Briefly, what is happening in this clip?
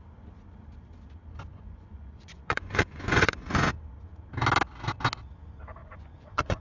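Steel sprockets, washers and shaft parts of a Scott Bonnar Model 45 cylinder mower clinking and scraping as they are fitted by hand onto the side-plate shafts.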